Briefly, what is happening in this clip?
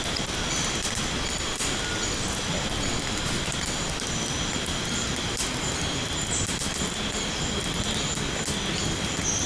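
Insects chirring steadily in a high, even drone.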